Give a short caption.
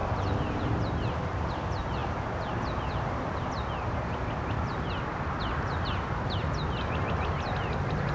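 Birds chirping.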